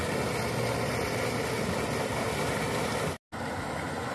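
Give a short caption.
Sand-and-water slurry gushing from a sand-pump discharge pipe and splashing into a flooded plot.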